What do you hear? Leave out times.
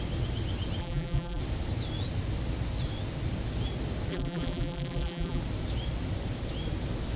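Steady low hum of background noise with a small bird chirping faintly.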